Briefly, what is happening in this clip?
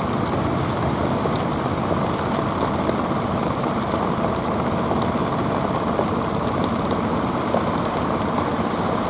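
Engines of outrigger fishing boats running steadily, mixed with the wash of surf.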